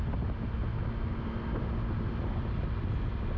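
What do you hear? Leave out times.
Motorcycle running at cruising speed on the open road, its engine a steady hum under loud wind rush buffeting the microphone.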